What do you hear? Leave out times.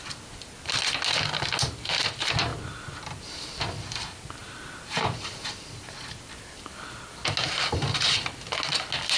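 Wooden-framed glass sliding door rattling and knocking in its frame as a baby grips, pulls and mouths it. The clicks and taps come in irregular clusters with quiet gaps between.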